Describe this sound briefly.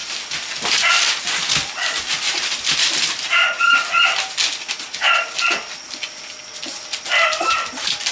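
Cocker spaniel puppies giving short high squeaky yelps in quick groups of two or three while playing with an adult dog, over the crackle and rustle of newspaper under scrabbling paws.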